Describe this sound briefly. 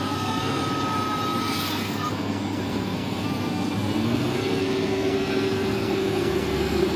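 Heavy vehicle engine running steadily.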